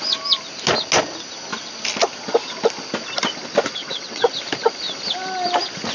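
Cleaver chopping lemongrass on a wooden chopping block: sharp knocks, loudest about half a second in, with lighter taps after. Chickens cluck in the background, with faint high bird chirps.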